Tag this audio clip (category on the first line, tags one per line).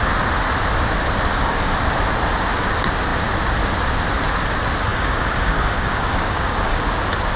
Soundscapes > Nature
soundscape
natural-soundscape